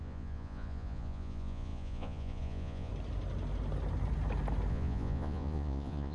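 A motor vehicle's engine running close by with a low rumble, swelling to its loudest about two-thirds of the way through and then easing off, as a vehicle passing in the street does.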